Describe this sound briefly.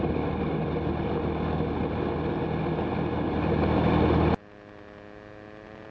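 Zenith STOL CH 701's Rotax 912S flat-four engine and propeller running steadily at taxi power, a loud even drone.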